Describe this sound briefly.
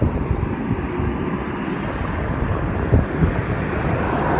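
Steady wind and road noise while moving along the edge of a road, with several vehicles passing, each swelling up and fading away.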